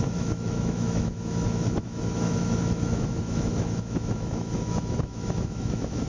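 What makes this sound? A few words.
motorboat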